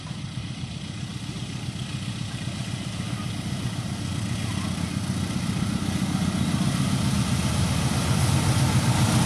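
KAI CC204 diesel-electric locomotive hauling a train of tank wagons on its approach, its diesel engine running with a steady low rumble that grows steadily louder as it nears. Near the end a harsher hiss of wheels on rail joins in as it draws level.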